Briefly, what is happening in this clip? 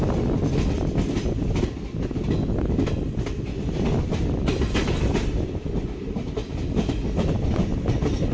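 Moving passenger train heard from on board: a steady low rumble of the wheels on the rails.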